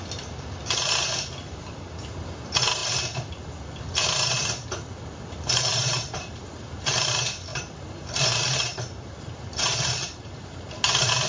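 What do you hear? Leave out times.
Chain hoist's hand chain rattling through its sheave as it is pulled hand over hand, lifting a Prius engine out of the engine bay.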